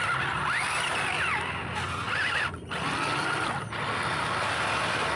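Small electric motors and gearboxes of toy RC crawler trucks whining, rising and falling in pitch with the throttle, as the trucks churn through shallow muddy water.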